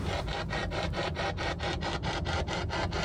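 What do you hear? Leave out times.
Ghost-hunting spirit box sweeping through radio frequencies.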